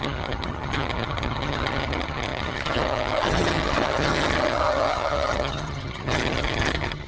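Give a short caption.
Steady wind and road noise inside a moving car.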